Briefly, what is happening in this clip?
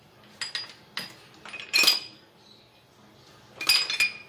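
Kitchenware clinking: a series of sharp clinks with a short ringing tone.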